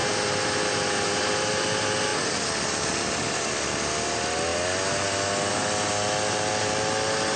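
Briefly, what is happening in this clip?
Large two-stroke chainsaw with a long bar ripping lengthwise through a hard timber log, running at high revs.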